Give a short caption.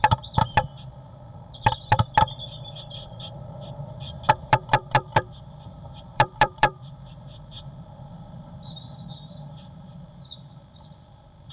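Great tit at a wooden nest box.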